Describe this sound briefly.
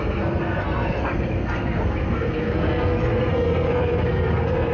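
Tuen Ma line electric train, a Kinki Sharyo–Kawasaki-built multiple unit, running with steady rumble heard from inside the car.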